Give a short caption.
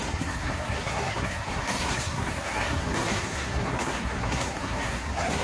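Wind rushing over a phone's microphone held out of a fast-moving passenger train, over the rumble of the wheels on the track.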